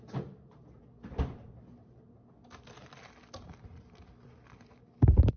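Handling and kitchen noises: a few light knocks and some rustling, then a quick run of heavy, dull bumps near the end, typical of a phone being picked up and moved against the microphone.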